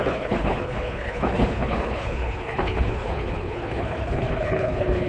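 Tokyu 9000-series electric train heard from inside a passenger car: motor whine falling steadily in pitch as the train slows, over steady running rumble, with a few wheel knocks over rail joints.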